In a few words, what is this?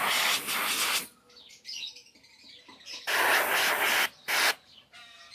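paint sprayer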